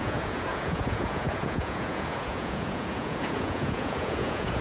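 Steady rushing of Iguazú Falls, with a few dull low thumps about a second in.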